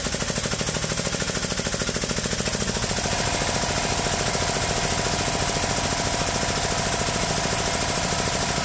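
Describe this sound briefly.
Harbor Freight 8-ton air-over-hydraulic ram's air-driven pump chattering in a loud, rapid, steady pulse as it extends the ram on the tubing bender.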